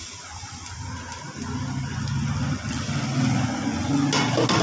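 A low rumble, then near the end a quick run of scrapes and knocks of a spatula against a steel frying pan as potato and chicken filling is stirred.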